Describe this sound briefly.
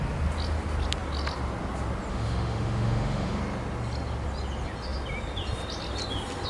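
Small birds chirping in short scattered calls over a steady low outdoor rumble.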